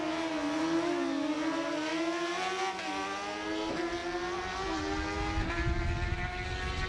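Two inline-four superbikes, a BMW S1000RR and a Suzuki GSX-R1000, accelerating hard at high revs. The high engine note drops and climbs back several times as they shift up through the gears.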